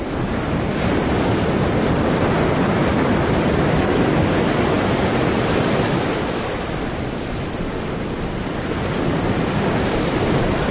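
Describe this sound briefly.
Sea surf breaking on a sandy beach.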